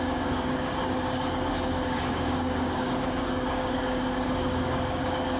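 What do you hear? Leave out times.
TransPennine Express Class 185 diesel multiple unit standing at the platform with its underfloor Cummins diesel engines idling: a steady low hum with a constant drone that does not change.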